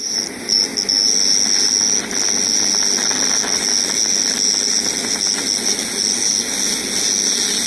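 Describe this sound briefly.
DC TIG welding arc from a Stahlwerk multiprocess inverter welder burning steadily with a high, even hiss.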